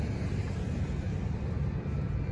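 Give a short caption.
Steady traffic noise from cars on a multi-lane road, an even low rumble with no distinct events.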